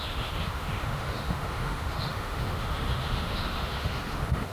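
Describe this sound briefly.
Small birds chirping and trilling, over wind rumbling on the microphone.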